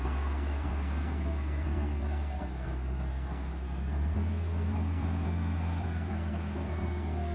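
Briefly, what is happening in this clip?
Wheel loader's diesel engine running under load, its revs rising and falling in steps as it digs into the soil pile, drives and lifts the full bucket.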